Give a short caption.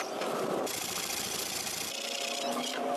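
Wooden poles knocking and clattering as they are laid and struck, with stretches of fast repeated tapping and many sharp single knocks.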